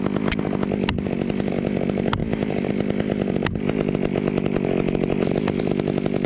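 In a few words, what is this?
chainsaw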